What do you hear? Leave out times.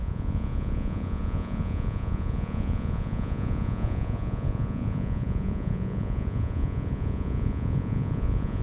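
Volvo 235EL excavator's diesel engine and hydraulics working, heard from inside the cab, the engine note shifting as the load changes.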